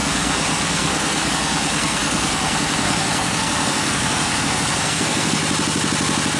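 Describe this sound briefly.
A large band sawmill runs steadily as its blade cuts through a big log.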